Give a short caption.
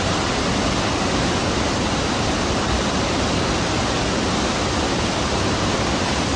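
Banias stream in spate after winter rains, its muddy water rushing in a steady, even torrent down a rocky cascade.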